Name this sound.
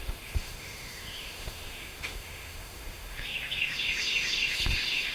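bird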